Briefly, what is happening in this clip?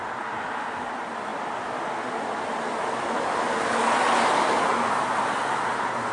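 A car passing by.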